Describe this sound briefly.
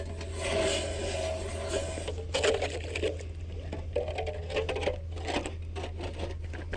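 Scraping over thin ice.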